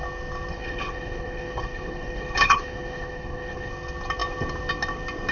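Underwater swimming-pool sound heard through a submerged camera: a steady hum made of several held tones, with scattered clicks and knocks, the loudest a little under two and a half seconds in.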